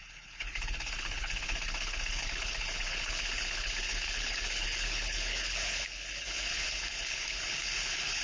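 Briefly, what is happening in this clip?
Racing kart engine heard from on board, running hard on track.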